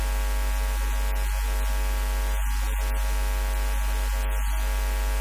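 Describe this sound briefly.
Steady electrical mains hum: a low, unchanging buzz with many even overtones and nothing else.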